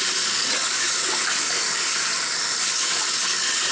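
Bathroom sink tap running steadily, the water splashing over hair held under the stream.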